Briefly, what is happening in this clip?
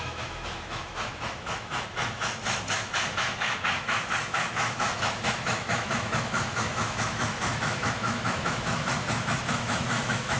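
Steam locomotive running.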